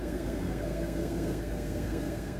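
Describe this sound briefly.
Steady low mechanical drone with a hiss, heard from inside a car's cabin in a Belanger car-wash tunnel: the car running with the tunnel's wash equipment working around it.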